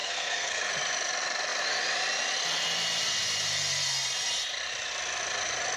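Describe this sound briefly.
Miter saw with a diamond blade cutting ceramic tile in quick plunge cuts. It runs continuously, and its whine sags and recovers several times as the blade is pushed down into the tile.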